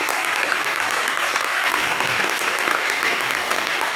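Audience applauding, many hands clapping at a steady density.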